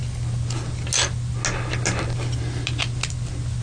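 Vintage LEGO bricks being handled and pressed together, giving about ten sharp, separate clicks and taps at irregular intervals.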